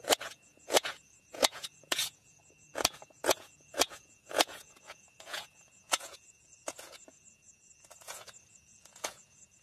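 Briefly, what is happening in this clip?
Kitchen knife chopping onion and green chillies on a stainless steel plate.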